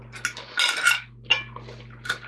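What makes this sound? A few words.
cutlery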